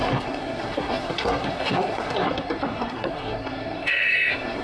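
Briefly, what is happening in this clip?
Hitachi Zaxis 470 LCH excavator's diesel engine working under load with a steady whine.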